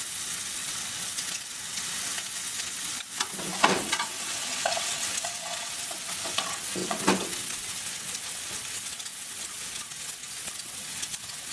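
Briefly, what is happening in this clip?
Boiled macaroni and sliced onions sizzling steadily in a hot frying pan as they are stir-fried with chopsticks.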